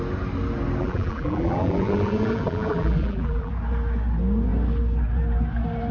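BMW E30 with a swapped-in V8 drifting: the engine revs up and down several times, the biggest climb about one and a half seconds in, over tyre squeal.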